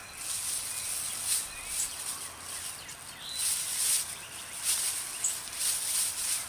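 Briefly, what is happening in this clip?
Outdoor ambience with small bird chirps now and then over a soft rustling noise that comes and goes.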